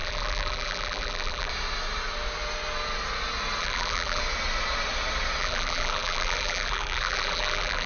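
E99 K3 Pro mini quadcopter drone in flight, its motors and propellers making a steady high whirring buzz, with a low rumble underneath.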